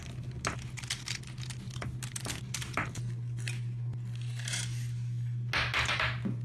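Plastic pieces of a stickered 3x3 speed cube clicking and rattling as the cube is pried apart on a paper towel, with a louder run of clattering clicks about five and a half seconds in as a piece falls. A steady low hum runs underneath.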